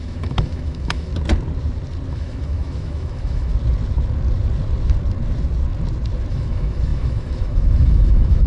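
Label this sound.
wind noise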